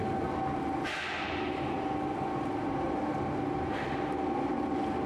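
DSSH-LTI-30 double-shaft shredder, driven by two 30 kW electric motors, running almost empty with its two knife shafts turning: a steady drone with a high whine. A sudden crunch comes about a second in and a smaller one about four seconds in, as the last scraps of cardboard pass through the knives.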